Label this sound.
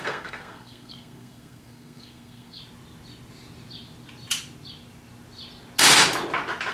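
BB pistol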